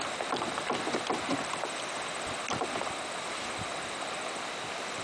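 A quick run of sharp knocks and clatters against the side of an aluminium boat as a northern pike is held at the gunwale and unhooked, with a louder pair of knocks about two and a half seconds in.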